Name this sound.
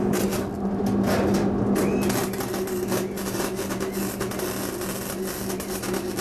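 welder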